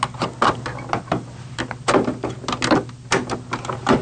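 Irregular light clicks and taps from a BERNINA air-threading serger being handled during threading, as its threading levers and tubes are engaged and the thread is set in place.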